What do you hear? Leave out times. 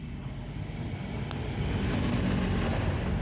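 ČD Regio Spider diesel railcar passing close by.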